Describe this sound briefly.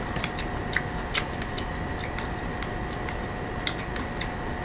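Eating sounds.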